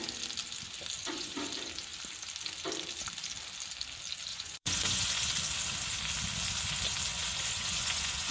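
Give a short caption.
Sausage patties and eggs frying in a pan.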